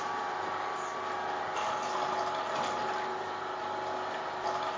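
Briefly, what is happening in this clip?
Juissen vertical slow juicer running steadily, its auger turning and crushing green vegetables and bread with an even mechanical whir, while green juice pours from the spout into a jug.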